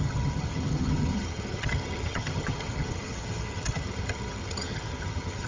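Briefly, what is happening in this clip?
Computer keyboard keys being typed slowly as a terminal command is entered.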